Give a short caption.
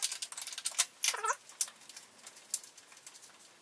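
Fast-forwarded, pitched-up audio of wrench work on a garden tractor: rapid clinks and clicks of steel wrenches and bolts.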